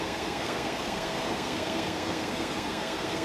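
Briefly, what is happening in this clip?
Steady flight-deck noise of a C-17 Globemaster III in cruise: the even rush of air and engine drone, with a faint steady hum over it.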